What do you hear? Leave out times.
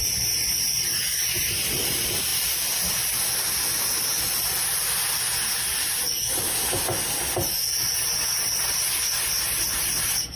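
Compressed-air blow gun hissing steadily as it is played lightly over a wet drywall-compound coating on foam patterns to pop trapped bubbles.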